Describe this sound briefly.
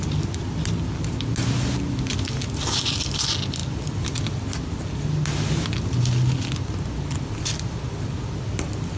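Thin shards of dry soap snapping and crunching between fingers, with soft rustling of loose shavings and scattered sharp cracks.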